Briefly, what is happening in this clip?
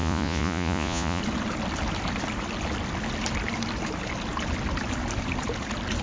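Small rocky creek splashing down a low cascade: a faint, steady rush of water.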